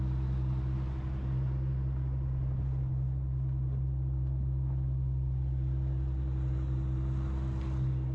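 Suzuki 115 outboard motor running at a steady cruising speed with the boat under way, over the rush of water and wake along the hull.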